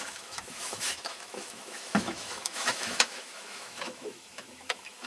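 Water lapping and splashing against the side of a small fishing boat, with a few short sharp clicks around the middle.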